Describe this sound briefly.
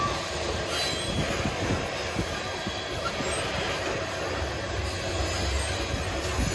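Freight cars of a long manifest freight train rolling past, a steady rumble of wheels on rail broken by several sharp knocks and clanks. Faint wheel squeal rides over it.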